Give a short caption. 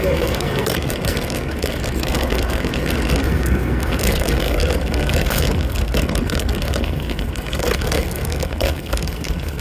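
Low rumble of wind and rolling over pavement on a moving camera's microphone. Scattered sharp clicks and rattles run through it.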